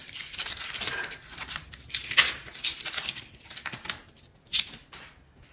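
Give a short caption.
Plastic spoon scraping and rubbing coloured sand over the sticky surface of a sand-art card in short strokes.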